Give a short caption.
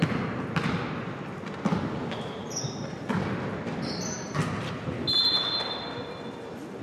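Basketball being played on a hardwood gym floor: sneakers squeak in many short, high chirps and the ball thuds as it is dribbled, with voices in the background.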